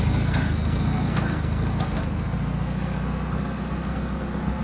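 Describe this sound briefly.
Allis-Chalmers Series IV farm tractor engine running steadily.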